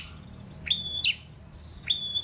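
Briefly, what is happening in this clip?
Male ashy tailorbird (kept as a prenjak) calling.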